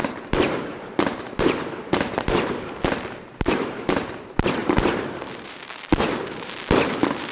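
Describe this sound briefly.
Klasek Best Price 100/30 compound fireworks battery, a 100-shot, 30 mm F3 cake, firing a rapid, unbroken run of aerial shots.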